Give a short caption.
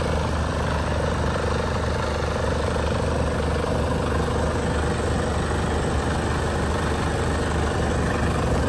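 Mercedes-Benz Actros 1842's straight-six diesel engine idling steadily, a low even hum.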